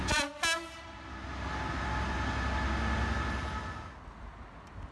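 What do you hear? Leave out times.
Class 66 diesel locomotive sounding its horn.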